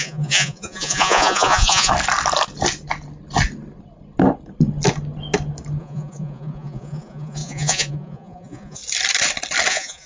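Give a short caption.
A run of kitchen food-preparation sounds: sharp knocks and clicks of utensils on bowls and boards, with water.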